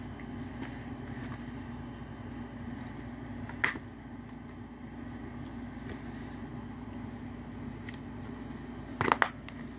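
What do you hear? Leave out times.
Plastic Blu-ray cases being handled, knocked together and set down, giving about a dozen scattered sharp clicks and clacks over a steady low hum.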